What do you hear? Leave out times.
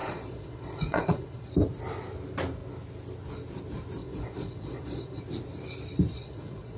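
A thin rolling pin rolling out dough on a countertop: quiet rubbing, broken by scattered sharp knocks and taps as the pin meets the counter.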